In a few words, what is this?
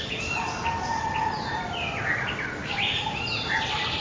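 birds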